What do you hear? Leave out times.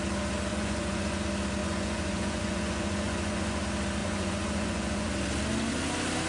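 TSE UP70B-TR cable puller's 61 hp gasoline engine with its 175 CFM air compressor, running steadily.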